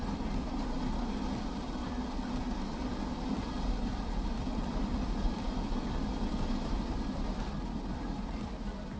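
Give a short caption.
Car engine idling, heard from inside the cabin.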